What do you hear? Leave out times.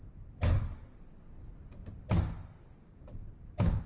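Pneumatic nail gun firing nails through lap siding planks.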